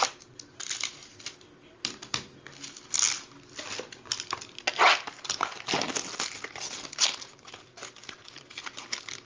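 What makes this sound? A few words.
plastic wrap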